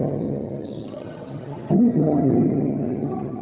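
A basketball bouncing on a hard gym court, with one sharp bounce about one and a half seconds in, in an echoing hall. A man's voice is heard at the start and again after the bounce.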